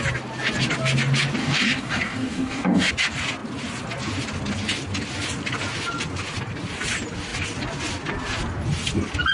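Stiff-bristled broom sweeping a bare concrete floor: a run of irregular scratchy swishes, one per stroke.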